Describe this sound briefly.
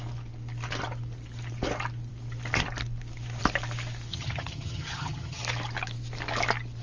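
Water-filled cloth ice bag squeezed and kneaded close to the microphone: irregular soft crinkles, squelches and small clicks of fabric and water.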